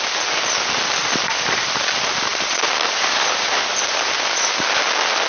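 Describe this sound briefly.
Rustling and light scratching of banded mongooses foraging through dry grass, with scattered clicks and many short, high chirps throughout.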